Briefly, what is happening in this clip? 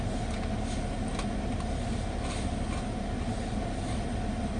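Steady low hum inside a car cabin, with a few faint crunches as dried apple crisps are chewed.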